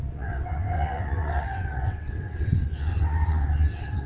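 A rooster crowing faintly in one long drawn-out call, heard over a low steady rumble.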